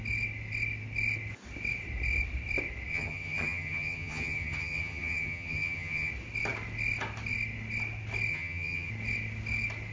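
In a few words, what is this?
cricket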